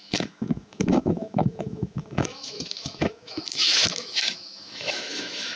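Camera handling noise: a run of sharp, irregular knocks and clicks over the first few seconds, then rubbing and rustling as the camera is moved about.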